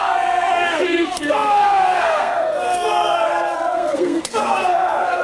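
Wrestling crowd shouting and yelling over one another, many voices at once. Two brief sharp cracks cut through, about one and a half and four and a half seconds in.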